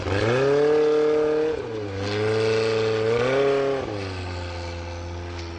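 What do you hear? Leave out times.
Formula Offroad unlimited-class buggy's engine revving hard under load on a steep dirt climb.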